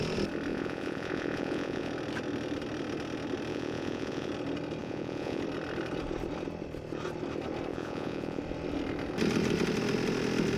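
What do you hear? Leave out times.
Small engine on a reel winder running as it spools up electrified fladry polywire.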